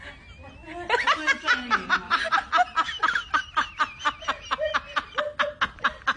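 A person laughing hard in a rapid run of laughs, about four a second. It starts faint, grows loud after about a second and a half, then cuts off suddenly.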